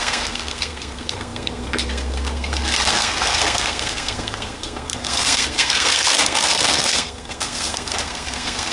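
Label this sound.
paper cover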